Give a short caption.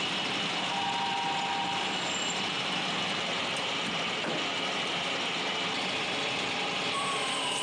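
Warner & Swasey #2 turret lathe running, a drill cutting into a spinning aluminum blank under flood coolant, a steady machine noise with faint whining tones.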